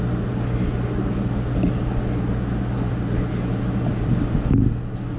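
Steady low mechanical hum, with a few light clinks of a metal spoon against a ceramic bowl while eating, one about one and a half seconds in and a louder knock near the end.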